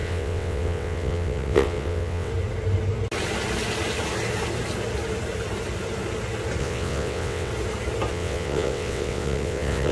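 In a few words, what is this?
cooking pan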